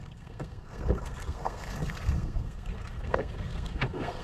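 Choppy seawater sloshing and slapping irregularly against a kayak's hull, with wind buffeting the microphone as a low rumble.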